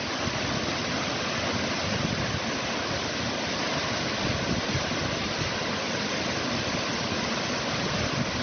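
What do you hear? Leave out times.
Waterfall pouring onto rock and into its plunge pool: a steady, unbroken rush of falling water.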